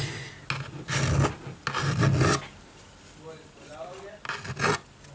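Fingers rubbing, pressing and scraping along the edge of an iPad's aluminium frame and glass in irregular strokes, with a sharp click about half a second in: the new touchscreen glass being pressed and seated into the frame at the corner by the power button.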